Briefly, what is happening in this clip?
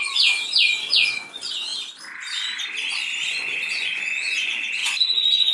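Looped birdsong track: high whistled notes, held tones and quick runs of short chirps.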